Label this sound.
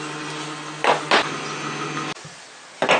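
workbench items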